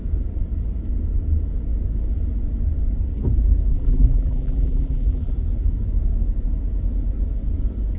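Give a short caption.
Steady low rumble of a vehicle's engine and tyres on a wet road, heard from inside the cab.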